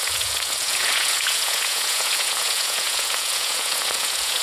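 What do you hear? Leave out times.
Marinated quail pieces deep-frying in hot oil in a kadai, a loud, steady sizzle of bubbling oil.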